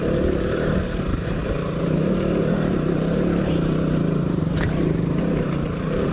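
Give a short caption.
Off-road motorcycle engine revving hard under load on a steep climb.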